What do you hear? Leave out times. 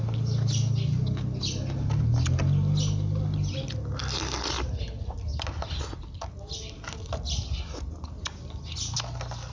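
Close-up eating sounds: smacking lips, sucking and slurping, and small crunches and snaps as cooked crab meat is pulled and chewed from the shell.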